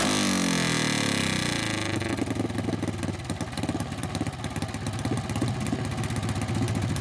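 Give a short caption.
Harley Sportster-based 650cc single-cylinder land-speed racing engine running, loud and steady.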